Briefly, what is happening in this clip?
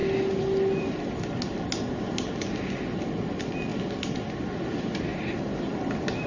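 Pied woodpecker pecking at tree bark.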